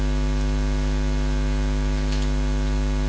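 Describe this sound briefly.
Steady electrical mains hum on the recording, an unchanging low buzz with many overtones, with a few faint clicks.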